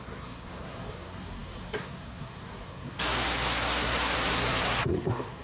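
Polished granite plate gliding across a lapped granite surface plate, making a faint steady hiss that starts about three seconds in and stops suddenly about two seconds later.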